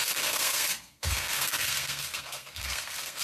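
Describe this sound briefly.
Baking parchment rustling and crinkling under a wooden rolling pin as it is pushed back and forth over dough sandwiched between two sheets, in a series of uneven strokes with brief pauses between them.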